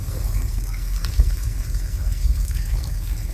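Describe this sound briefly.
Light rain falling in the open, faint patter and scattered drips over a steady low rumble.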